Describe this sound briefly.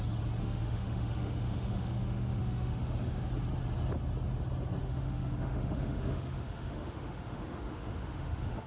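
Pickup truck driving, heard from inside the cab: a steady low engine drone under road and wind noise.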